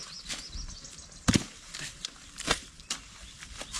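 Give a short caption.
Hand tools (a jembe hoe and spades) chopping into and scraping wet pond-bank soil: a steady string of irregular thuds and scrapes, several sharper strikes standing out.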